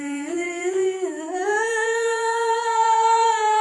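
A woman singing unaccompanied, holding one long wordless note that steps up in pitch twice early on and then holds steady.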